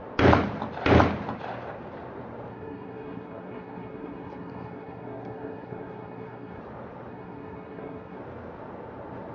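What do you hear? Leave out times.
12-gauge over-under shotguns firing at skeet doubles: three pairs of loud shots.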